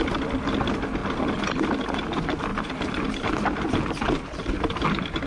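Electric mountain bike rolling down a rocky trail of loose stones, its tyres crunching over the rocks and the bike rattling with a fast, steady clatter of small knocks.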